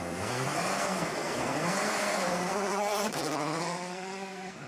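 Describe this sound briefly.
Rally cars at speed on a gravel stage, engines revving hard with the pitch repeatedly climbing and dropping through gear changes and lifts.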